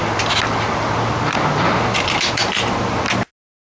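Several sharp mechanical clicks and taps over a steady low hum, a cluster of them about two seconds in; the sound then cuts off abruptly.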